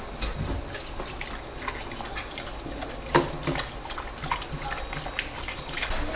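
Siberian husky lapping water at a stainless steel sink with the tap running: irregular wet laps and splashes.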